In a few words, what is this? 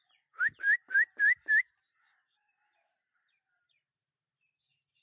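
bird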